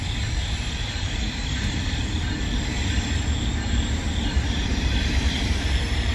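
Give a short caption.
Insects chirping in a steady, fast-pulsing trill.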